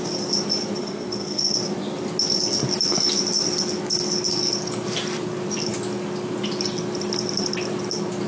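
Small metal tag on a kitten's collar jingling in short patches as the kitten runs about, with a pause of a couple of seconds near the middle. A faint steady hum lies underneath.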